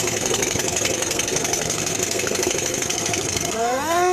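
Pneumatic impact wrench hammering rapidly on a car wheel's lug nut to loosen it. Near the end the hammering stops and the wrench runs free with a rising, then steady whine.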